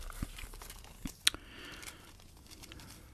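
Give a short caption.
Small plastic zip-lock bags of diamond painting drills crinkling faintly as they are picked up and handled.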